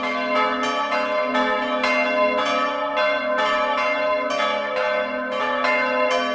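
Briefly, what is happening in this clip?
Several swinging church bells ringing together in a peal, recorded close up inside the belfry.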